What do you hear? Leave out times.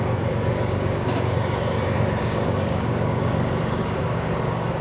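Two GE diesel-electric freight locomotives, an ES44DC and a C44-9W, approach under power with a steady low engine drone, exhaust smoke showing they are working.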